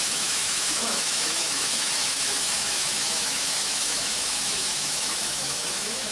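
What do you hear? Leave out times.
Sauced yakisoba noodles sizzling on a hot steel teppan griddle while two metal spatulas toss and scrape them, with occasional clicks of the spatulas on the plate.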